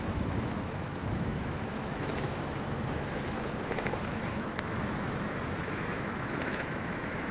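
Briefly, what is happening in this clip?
Steady motor-vehicle engine and road noise, with a few faint high chirps.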